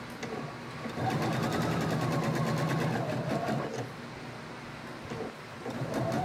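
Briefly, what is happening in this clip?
Domestic sewing machine stitching a quilt seam in two runs.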